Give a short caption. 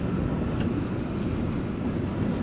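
Steady low rumble of a Ram pickup truck driving, engine and road noise together.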